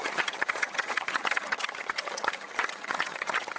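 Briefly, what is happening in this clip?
Crowd applauding: a dense, steady patter of many hands clapping at once.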